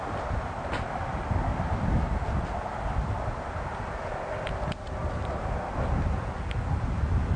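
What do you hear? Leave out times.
Outdoor background noise: a low, uneven rumble under a steady hiss, with a few faint clicks.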